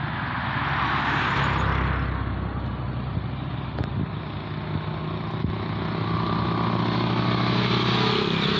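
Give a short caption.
Road traffic heard from a moving vehicle: a steady engine hum that drifts up and down in pitch, over road and wind noise, with motorcycles passing close by.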